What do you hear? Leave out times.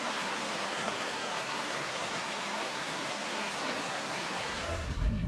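Steady hiss of rushing water in a cave, loud and unbroken.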